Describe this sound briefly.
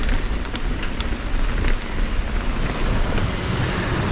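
Mountain e-bike rolling downhill on a wet dirt trail: tyre and rolling noise with wind buffeting the microphone, and sharp rattles and clicks from the bike over bumps.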